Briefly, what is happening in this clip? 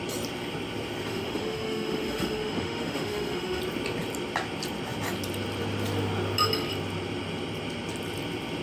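Eating by hand from a ceramic plate: fingers pressing and scooping rice and fish.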